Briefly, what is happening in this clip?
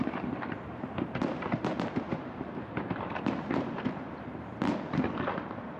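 Fireworks display: a dense, continuous run of aerial shell bursts, many bangs in quick succession.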